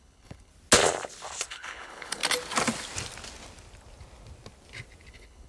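A single loud gunshot about half a second in, fired at a coyote, followed by a couple of seconds of smaller knocks and rattles that die away.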